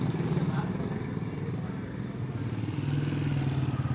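A vehicle engine idling with a fast, even chugging. The note steadies about three seconds in.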